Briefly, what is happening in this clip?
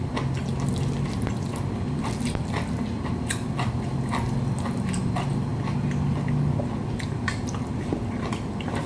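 Close-up chewing of mouthfuls of bibimbap rice and vegetables, with scattered short clicks of a spoon scraping and tapping a stainless steel bowl, over a steady low hum.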